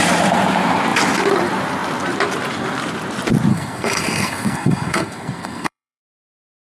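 Steel shovel scraping and knocking against the pavement and asphalt patch as a pothole is filled, with half a dozen sharp knocks at irregular intervals. The sound cuts off to silence about six seconds in.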